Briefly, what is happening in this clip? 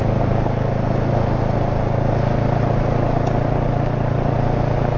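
Kawasaki Versys 650's parallel-twin engine running steadily at cruising speed while riding over loose gravel, with the engine note dipping briefly a few times.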